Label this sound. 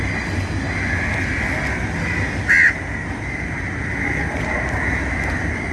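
crow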